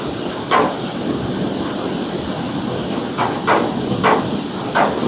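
Small clicks and ticks from hands working a metal crochet hook through yarn: one sharp click about half a second in, then a quick run of five more in the second half.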